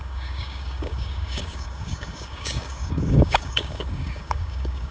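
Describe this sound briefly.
Footsteps crunching on dry leaves and dirt along a woodland trail, with handling rumble from a phone carried while walking.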